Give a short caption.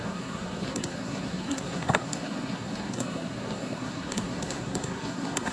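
Typing on a computer keyboard: irregular key clicks, with a few louder taps spread through, over a steady low hum.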